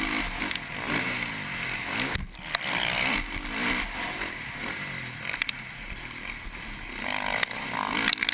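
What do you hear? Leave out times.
Four-stroke single-cylinder engine of a TM MX450Fi motocross bike at race pace, its pitch repeatedly rising and falling as the rider opens and closes the throttle through gears and corners.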